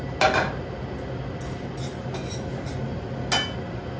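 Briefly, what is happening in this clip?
Metal kitchen utensils and a steel sauté pan clattering.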